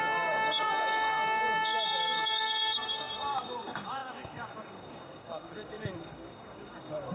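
A horn sounded in one long steady blast of about four seconds, with a higher, brighter note layered in for about a second partway through, over shouting football spectators.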